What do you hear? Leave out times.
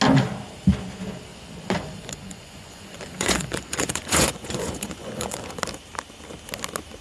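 A Schneider's skink eating from a small ceramic dish held by hand. Its mouth and claws on the dish and its feet on the gravel substrate make irregular sharp clicks and crackles.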